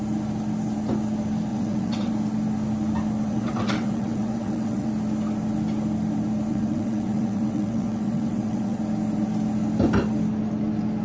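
Occasional knocks and clatter of cookware and kitchen utensils, the loudest a sharp knock near the end, over a steady low hum.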